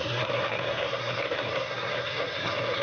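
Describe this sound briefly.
Delta 14-inch bandsaw, slowed by a jackshaft and running a bimetal blade, cutting through steel channel. A steady motor hum sits under a continuous rasping of the blade in the metal.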